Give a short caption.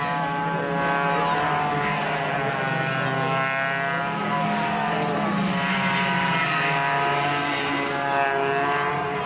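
Engines of racing go-karts running on the track, several overlapping engine notes rising and falling in pitch as the karts accelerate and slow.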